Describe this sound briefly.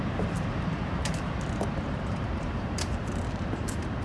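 Footsteps of a person walking on forearm crutches in high heels: irregular sharp taps of heels and crutch tips on a paved walkway, over a steady low background noise.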